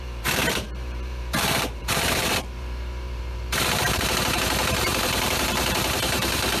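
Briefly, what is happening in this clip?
Pneumatic impact wrench rattling: two short bursts.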